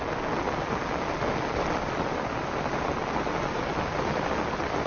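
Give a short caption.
Heavy rain falling in a steady, loud downpour.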